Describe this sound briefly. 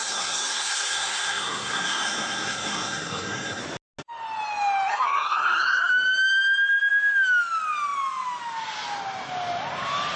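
Fire department ambulance sirens wailing over traffic. First a siren tone falls slowly as the ambulance pulls away.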